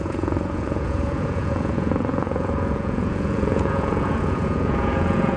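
Steady engine rumble at a busy construction site, with a droning tone that grows louder near the end.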